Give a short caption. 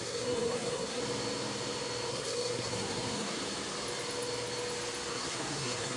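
Upright bagless vacuum cleaner running steadily on carpet: a continuous whooshing roar with a steady whine on top and a low hum that shifts in pitch now and then.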